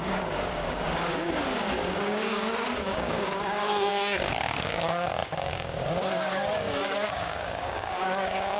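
A rally car's engine revving hard through the gears as it comes up the road. It passes close by with a loud rush about halfway through, then pulls away, its note climbing and dropping with each gear change.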